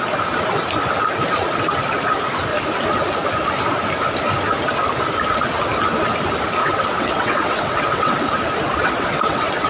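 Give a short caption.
Shallow river running over rocks and riffles: a steady rush of water.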